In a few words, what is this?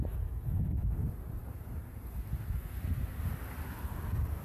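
wind noise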